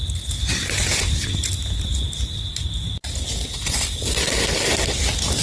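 Dry leaf litter and crumbly dry soil crackling and scraping as the ground around young termite mushrooms is worked with a knife and fingers. Faint, scattered crinkles in the first half; denser rustling with a few sharper crackles from about four seconds in.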